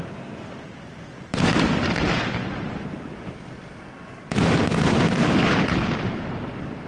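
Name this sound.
fireworks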